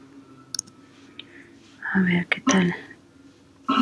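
A person mumbling a few quiet, indistinct words about two seconds in, with a faint double click a little under a second in.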